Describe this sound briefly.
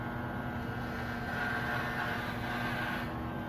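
Corded electric hair clippers running with a steady buzzing hum.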